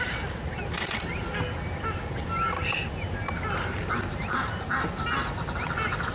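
Waterbirds calling around the dam, a mix of honks and short chirps, with a brief burst of noise about a second in.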